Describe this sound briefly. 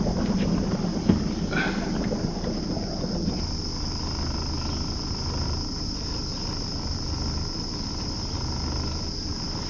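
A steady high-pitched insect chorus runs over a low rumble from the boat.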